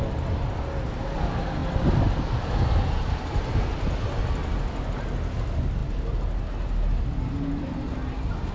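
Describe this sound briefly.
Wind rumbling on the microphone of a moving bike, mixed with road traffic noise.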